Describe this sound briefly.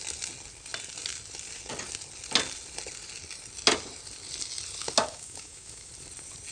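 Wood fire crackling, with irregular sharp snaps over a steady sizzling hiss.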